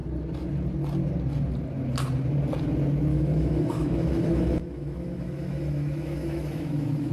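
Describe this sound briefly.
Close-miked chewing of food: a continuous low sound broken by a few sharp crunches.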